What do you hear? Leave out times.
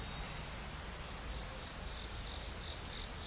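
A steady high-pitched insect chorus from the surrounding forest, two shrill constant tones. A few times, short runs of rapid pulsed chirps from another insect cut in and stop again.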